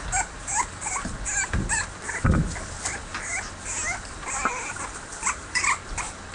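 Several young puppies squeaking, whimpering and yipping in short, high, rising cries as they wrestle together. There is one thump a little under two and a half seconds in.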